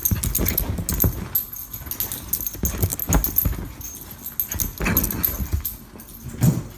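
A puppy playing with a blanket on a bed: irregular rustling and scuffling of fabric, with light clicks.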